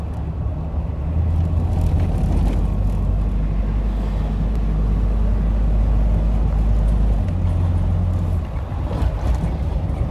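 1985 Toyota Celica GT-S's 22R four-cylinder engine, freshly resealed, running under way, heard from inside the cabin together with road noise. Its low drone steps to a different pitch about seven seconds in.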